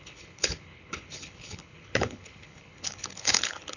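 Foil Pokémon card booster pack being torn open by hand, crinkling and crackling in irregular bursts, loudest about three and a half seconds in.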